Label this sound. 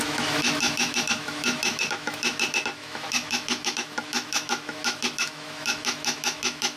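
chisel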